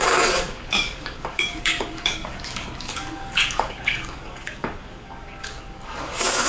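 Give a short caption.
Close-up eating sounds.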